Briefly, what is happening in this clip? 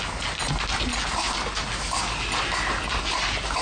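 Dachshund puppies lapping and smacking at blended veal mush in porcelain cups: a quick, irregular run of short wet clicks and slurps.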